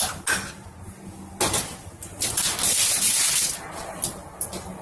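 Hand pepper grinder being twisted over a dish: a few clicks at first, then a couple of seconds of rapid gritty ratcheting clicks in bursts as peppercorns are ground.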